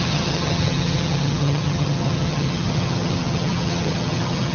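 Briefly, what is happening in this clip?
Scania OmniCity single-deck bus heard from inside the passenger saloon: the diesel engine pulling the bus along.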